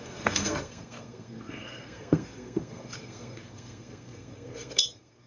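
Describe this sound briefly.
Glassware being handled on a stainless steel sink.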